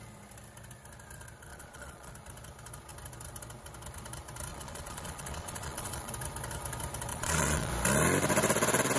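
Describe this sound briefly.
Turbocharged air-cooled VW Beetle flat-four engine revved in quick blips and held several times at a steady high rev against the 2-step launch limiter, falling back to idle in between.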